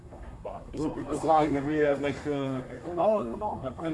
Mont-Saint-Guibert, Belgique - Soapbox race
A soapbox race. This is the departure lane of this race. Gravity racer are slowly beginning to drive.
Mont-Saint-Guibert, Belgium, 13 September 2015